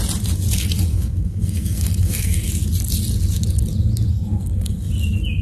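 Scraping and tearing at the fibres of a wax-coated wood-fibre fire starter with a ferro rod striker, fluffing it up to take a spark; irregular scratchy rustles over the first three seconds or so. A bird chirps several times near the end.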